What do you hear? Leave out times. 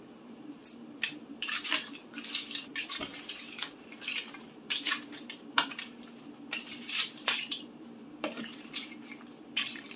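A cooking utensil stirring and scraping potatoes and vegetables around a pan, with irregular clinks and scrapes against the pan, over a low steady hum.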